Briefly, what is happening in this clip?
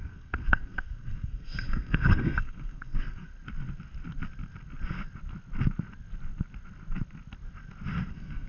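Mountain bike riding over rough dirt and grass: wind rumbling on the microphone, with frequent irregular knocks and rattles from the bike and camera mount jolting over the bumps.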